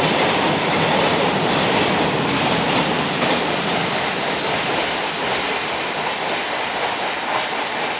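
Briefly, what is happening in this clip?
Long container freight train passing at high speed, its wheels clacking over the rail joints in a fast, steady run.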